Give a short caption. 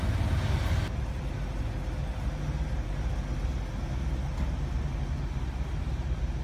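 A vehicle engine idling with a steady low rumble, over outdoor parking-lot noise.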